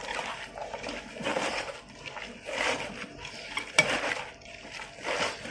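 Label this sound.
hand kneading food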